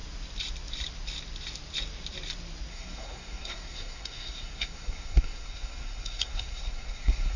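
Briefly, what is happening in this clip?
Light clicks and rustling of snack packets being handled while a snack vending machine is stocked.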